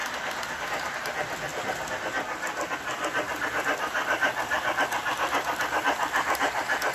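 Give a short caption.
Model steam locomotive and train running on three-rail O-gauge track: a steady, rhythmic clickety-clack of wheels and motor.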